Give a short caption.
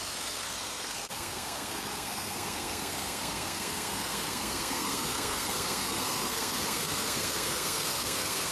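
Steady rushing of falling water, like a waterfall.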